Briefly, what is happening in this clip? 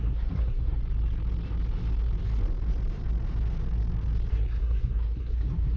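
Steady low rumble of an Iveco truck on the move, engine and road noise heard from inside the cab.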